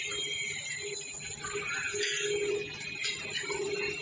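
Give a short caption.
Woodmaster WM-D200CNC double-head CNC tenoning machine running while it cuts tenons: a steady hiss and low hum with a mid-pitched tone that comes and goes.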